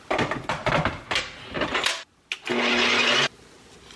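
A quick run of clicks and knocks as a pint container is fitted into a Ninja Creami ice cream maker. After a short gap comes a brief burst of the machine's motor running with a steady hum, cut off suddenly.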